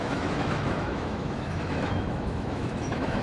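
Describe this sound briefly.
Freight train cars rolling past: a steady rolling rumble and rattle of autorack and double-stack container cars, with steel wheels clicking over the rail joints again and again.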